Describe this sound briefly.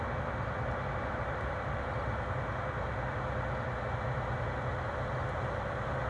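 Steady low rumble of heavy diesel trucks running, with no break or rhythm change.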